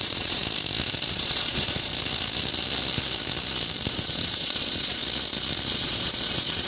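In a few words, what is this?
welding arc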